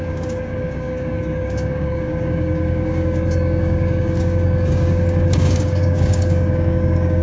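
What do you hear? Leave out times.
Inside a moving bus, a steady, high-pitched mechanical whine that the rider takes for an odd fan noise.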